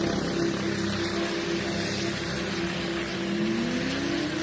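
Small helicopter running on the ground, a steady engine and rotor drone with one tone rising in pitch about three seconds in.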